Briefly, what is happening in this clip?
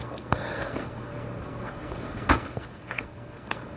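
A few scattered light clicks and knocks at irregular intervals.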